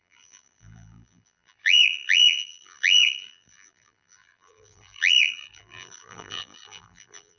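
Zebra finches calling: three short, loud calls in quick succession about two seconds in, and one more a couple of seconds later, each rising then dipping in pitch. Softer chattering follows near the end.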